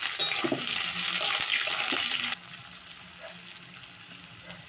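Sliced onions sizzling loudly in hot oil in an aluminium kadai, with a few sharp clinks. About two seconds in, the sizzle drops abruptly to a much quieter frying hiss.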